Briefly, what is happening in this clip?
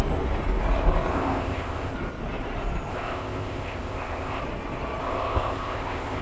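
Motor scooter on the move.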